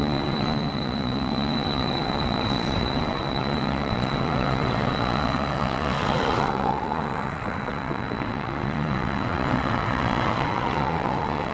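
Articulated Seattle streetcar running past close by on its rails, then moving away, over steady city traffic noise.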